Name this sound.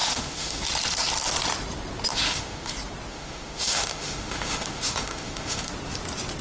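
parchment paper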